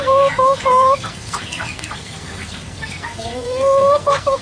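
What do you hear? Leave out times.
Chickens calling.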